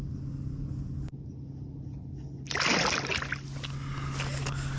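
Redfish splashing at the surface once as it is released from the hand beside a kayak, about three seconds in, over a steady low hum.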